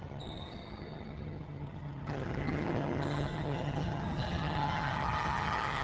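Gym sounds of a high school basketball game: ball bouncing and sneaker squeaks on the hardwood court. About two seconds in, many voices from spectators and players rise into shouting and cheering that carries on as the play goes to the basket.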